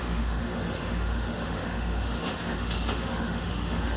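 Steady low background rumble, with a few faint crinkles of a small plastic zip bag being handled a little past halfway.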